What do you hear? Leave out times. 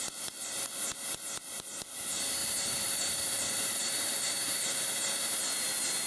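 Hammer blows on hot file steel laid on a rock used as an anvil.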